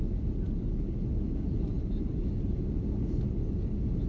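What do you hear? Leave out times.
Steady low rumble in the cabin of an Airbus A330-200 as it rolls on the ground: engine noise and the wheels on the tarmac, even and unchanging.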